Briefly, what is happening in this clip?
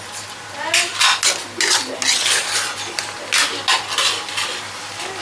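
Metal spoon scraping and clinking against a shallow steel pan as fried food is scooped out onto a plate.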